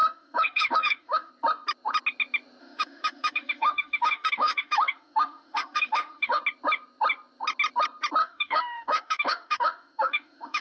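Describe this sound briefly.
Common moorhen calls played as a bird-lure recording.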